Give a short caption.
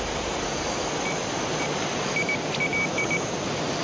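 A Mel-Meter EMF detector beeping in short, high, irregular runs of beeps, signalling the field readings the investigators take for anomalous energy. Under it runs a steady loud rushing noise.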